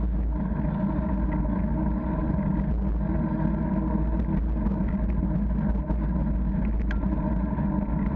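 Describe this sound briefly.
Steady rumbling noise of a bicycle ride on a tarmac path as picked up by a bike-mounted camera: deep wind and road rumble with a constant hum over it, unchanging throughout.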